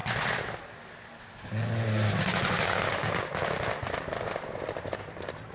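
Rally car engine at full throttle, fading briefly and then coming back on the throttle, followed by a rapid string of sharp exhaust pops and crackles as the driver lifts off.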